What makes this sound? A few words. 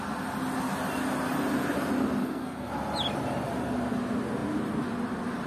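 traffic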